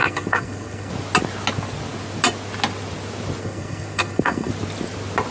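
Metal ladle stirring thick rice-and-lentil bisi bele bath in a steel pot, clinking against the pot in a string of irregular sharp clicks.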